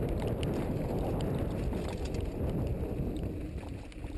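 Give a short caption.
Mountain bike riding over a rough dirt trail, heard through a camera mounted on the bike.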